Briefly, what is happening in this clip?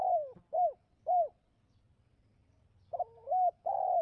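Spotted dove (tekukur) cooing.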